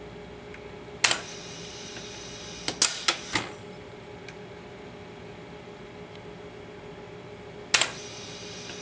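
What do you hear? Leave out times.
Toroid hook-winding machine running.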